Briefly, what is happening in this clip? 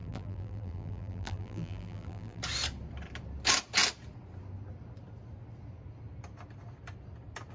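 Short bursts of a cordless power tool driving bolts on the underside of a Yamaha YFZ450 quad, most likely fastening the skid plate.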